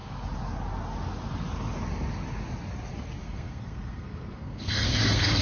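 Low, steady outdoor rumble. About four and a half seconds in it jumps suddenly to a much louder, fuller noise.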